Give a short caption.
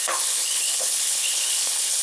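Burger patties sizzling on the grate of a Napoleon Travel Q portable gas grill, a steady hiss.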